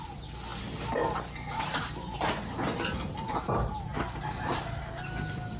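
Chickens clucking now and then, with a few short sharp sounds, the loudest about a second in and just past halfway.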